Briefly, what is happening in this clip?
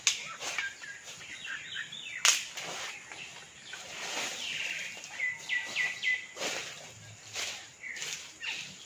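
Birds chirping amid outdoor rural ambience.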